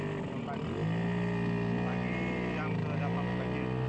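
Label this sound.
boat engine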